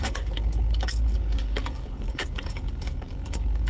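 Car cabin while driving: a steady low rumble with frequent light rattling clicks.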